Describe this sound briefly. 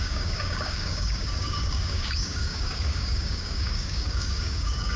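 Outdoor ambience of insects droning steadily at a high pitch over a low rumble.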